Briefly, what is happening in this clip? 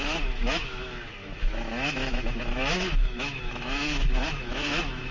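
Dirt bike engine running under the rider.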